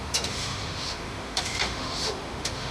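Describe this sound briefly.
Metal ladle clinking and scraping against a kadhai as chicken curry is stirred: scattered sharp clinks over a steady low rumble.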